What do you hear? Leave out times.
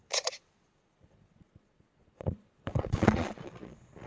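A phone being handled against bedding.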